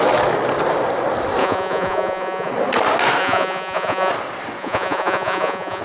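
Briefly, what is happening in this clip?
Skateboard wheels rolling over concrete with a steady rumble, broken by several loud clacks of the board hitting the ground.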